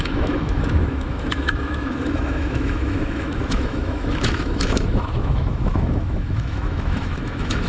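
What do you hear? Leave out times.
Ride audio from a bicycle-mounted camera: wind rumbling on the microphone over steady tyre and traffic noise from the road, with scattered clicks and rattles.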